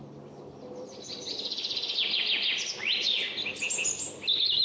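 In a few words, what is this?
bird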